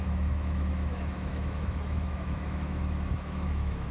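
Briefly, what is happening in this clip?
A small tour boat's engine running steadily.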